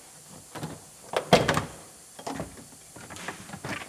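Plastic trim covers on a car seat base being unclipped and pulled off: a run of scattered clicks and knocks, the loudest a quick cluster about one and a half seconds in.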